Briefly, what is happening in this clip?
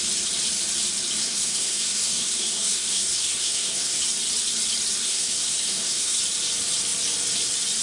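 Kitchen sink tap running steadily as hands are washed under it.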